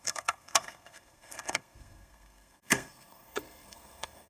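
Small plastic clicks of an SD card being pushed into an SD2IEC drive's card slot and latching. A single sharper click follows about three seconds in.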